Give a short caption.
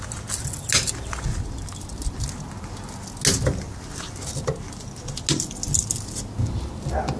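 Blunt side cutters snipping through the copper windings of a ceiling fan motor's stator.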